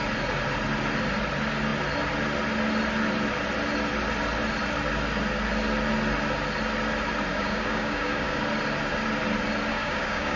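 Steady mechanical whir and hum with an even hiss over it, unchanging throughout.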